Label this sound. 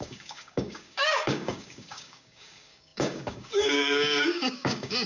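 men shouting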